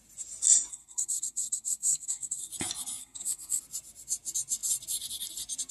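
Prismacolor colored pencil shading on a small stack of paper: quick, scratchy back-and-forth strokes, several a second, with two light taps in the first three seconds.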